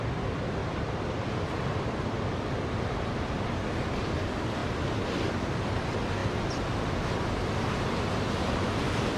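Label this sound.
river rapid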